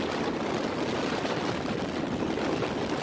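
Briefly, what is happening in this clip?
Small propeller plane's engine running steadily, heard through heavy wind rush on a phone microphone held out of the open cabin window at about 150 km/h.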